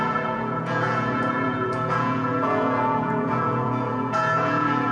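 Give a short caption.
Five church bells tuned A, B, C-sharp, E and A ringing together, the largest a 3,116 kg Pfundner bell cast in 1961. The strikes come in an uneven, continuous stream and overlap, and each bell's tone keeps ringing under the next strokes.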